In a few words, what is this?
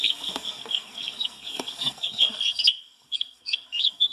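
chicks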